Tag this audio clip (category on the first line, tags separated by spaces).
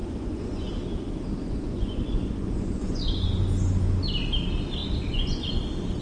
Soundscapes > Nature
weather-data natural-soundscape field-recording nature raspberry-pi soundscape sound-installation Dendrophone alice-holt-forest modified-soundscape artistic-intervention phenological-recording data-to-sound